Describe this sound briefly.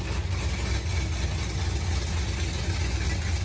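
427 LSX V8 in a ZL1 Camaro idling steadily, freshly started and warming up. The engine holds an even pitch with no revs.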